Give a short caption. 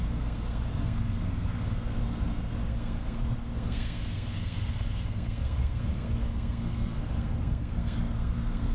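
Running sound inside the motor car of a JR West 103 series electric train: a steady traction-motor hum with the rumble of wheels on rail.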